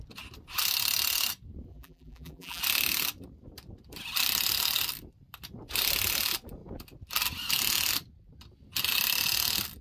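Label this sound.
impact wrench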